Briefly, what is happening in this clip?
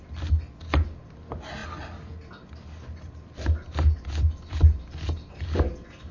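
Kitchen knife slicing vegetables on a cutting board.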